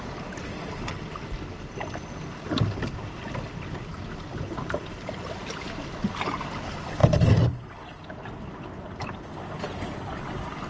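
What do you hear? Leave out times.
Kayak being paddled: water swishing and splashing from the paddle strokes, with a few sharp knocks and thumps.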